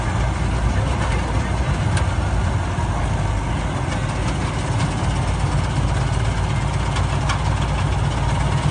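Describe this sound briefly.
Rice combine harvester's engine and machinery running steadily, a continuous low mechanical drone without a break.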